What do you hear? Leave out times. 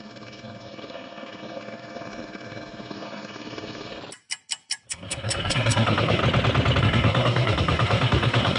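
Engine of an outrigger fishing boat running steadily.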